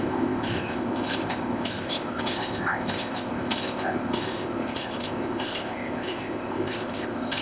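Blue Indian Railways passenger coaches running past at speed: a steady rumble of steel wheels on rail with a low hum, broken by irregular clicks and clanks from the wheels and bogies.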